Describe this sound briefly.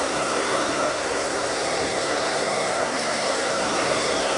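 Handheld hair dryer blowing steadily, drying the fresh sealer varnish on a decoupaged wooden box lid.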